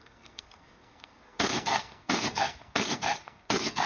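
Shotgun fired rapidly during a practical shooting stage: four loud shots about 0.7 s apart, starting about one and a half seconds in.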